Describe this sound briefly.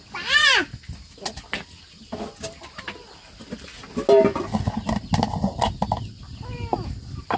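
Handling noises of a glass jar with a plastic lid and a metal pot: scattered knocks and clicks.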